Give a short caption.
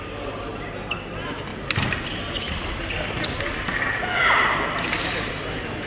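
Foil fencers' footwork, with scattered thumps and stamps of feet on the piste, echoing in a large hall over a murmur of voices.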